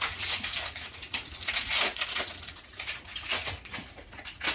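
A lollipop's wrapper being crinkled and torn open in irregular crackles.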